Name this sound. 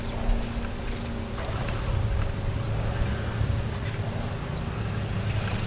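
animal chirping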